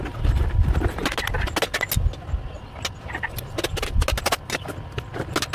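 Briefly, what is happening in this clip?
Handling noise as a PVC pipe is worked off a bonsai's long soil-packed root: irregular clicks, taps and knocks of plastic and soil, over a low rumble.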